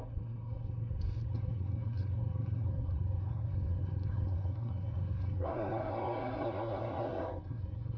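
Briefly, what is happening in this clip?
BNSF diesel locomotive's multi-note air horn sounding long, long, short, long, the standard grade-crossing signal, over the steady rumble of the approaching engines.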